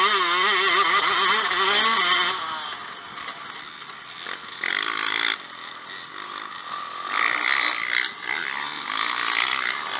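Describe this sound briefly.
Yamaha YZ125 two-stroke dirt bike engine heard on board, its revs rising and falling as it is ridden around a motocross track.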